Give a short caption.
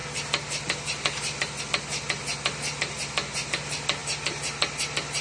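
Portable cow milking machine running while its teat cups are put on the udder.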